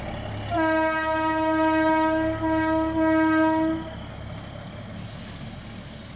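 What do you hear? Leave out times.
Diesel OHE inspection car running steadily on the track.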